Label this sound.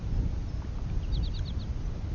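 bird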